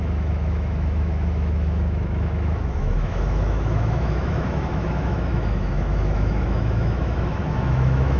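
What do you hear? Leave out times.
Scania N94UD double-decker bus heard from inside the cabin under way, its diesel engine droning low under load.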